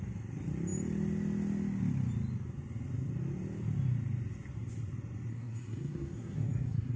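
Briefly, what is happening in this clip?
Many motorcycle and scooter engines idling and revving together, their pitch rising and falling over and over.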